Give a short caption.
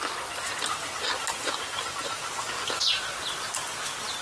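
Birds chirping.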